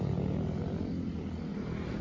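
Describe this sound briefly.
Road traffic passing close by.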